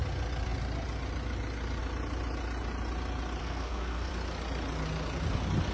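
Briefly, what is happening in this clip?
Diesel engine of an Isuzu Elf Giga minibus idling steadily, a continuous low drone.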